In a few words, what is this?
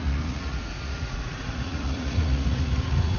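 model airplane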